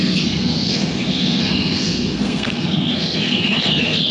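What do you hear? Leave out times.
Songbirds chirping and singing over a steady low background rumble, with a few sharp clicks and rustles from a climbing tether rope and its metal hardware being handled.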